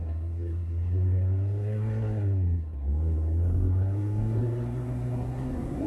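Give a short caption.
Lada's swapped BMW M44 1.9-litre four-cylinder under hard acceleration.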